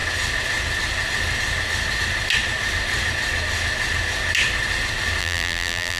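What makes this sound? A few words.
trans brake solenoid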